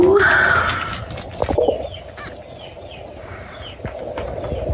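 A goat's short bleat, about a second long, followed by a few sharp knocks.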